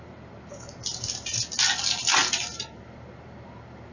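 A foil trading-card pack wrapper is torn open and crinkled: a run of crackling rustles that lasts about two seconds and is loudest near its end.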